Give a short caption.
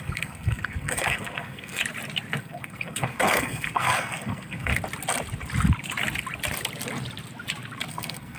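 Gill net being hauled by hand into a small boat: the wet mesh rustling as it is pulled in.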